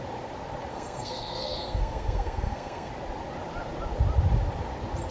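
A songbird in spring woodland sings a short phrase twice, a few high notes followed by a quick trill, over a steady low background noise. Low gusts of wind hit the microphone in the second half.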